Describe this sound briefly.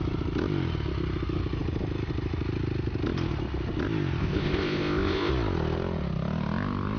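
Honda dirt bike engine idling steadily.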